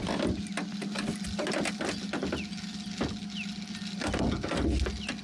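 Irregular light clicks and taps of a spinning rod and reel being worked by hand as a fish is brought in, with a dull knock about four seconds in, over a faint steady hum.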